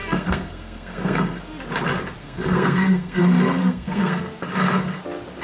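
Metal icing spatula and bench scraper scraping and smoothing whipped cream on a cake turning on a plastic cake turntable: a run of repeated swishing scrapes, about one every two-thirds of a second, loudest about three and a half seconds in.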